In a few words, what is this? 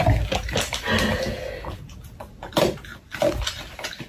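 plastic cup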